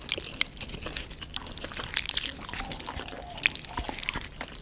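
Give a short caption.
Close-miked eating of thick jajangmyeon noodles in black bean sauce: chewing and mouth sounds in a dense run of short clicks.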